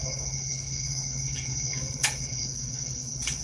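Crickets chirping in a steady high trill, with a few sharp clicks from hand-tool work on the outboard's lower-unit housing bolts, the loudest about two seconds in.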